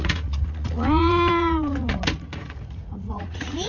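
A child's drawn-out wordless vocal sound, about a second long, rising then falling in pitch. Around it come sharp clicks and crackles of a soft red plastic mold being pulled off a plaster volcano cast on a metal baking tray.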